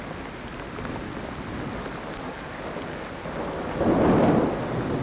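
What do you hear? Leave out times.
Heavy rain falling steadily in a thunderstorm.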